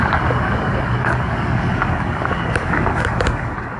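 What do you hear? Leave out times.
Lincoln Town Car stretch limousine's engine running, with scattered crunches of gravel.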